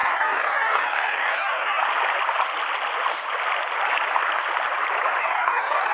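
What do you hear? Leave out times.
Shallow mountain stream running steadily over stones, a constant rushing and gurgling of water.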